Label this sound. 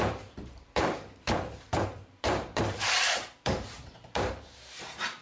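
door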